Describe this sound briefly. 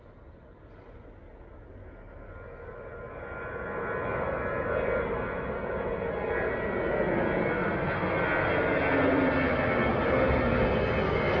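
Airbus A320's CFM56-5B turbofan engines climbing out after takeoff and passing overhead.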